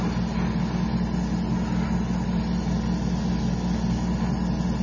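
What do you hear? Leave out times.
Airbrush compressor running steadily: a constant low hum with an even hiss of air as the airbrush sprays paint.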